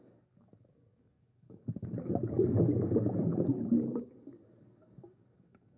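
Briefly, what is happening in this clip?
Scuba diver's regulator breathing heard underwater.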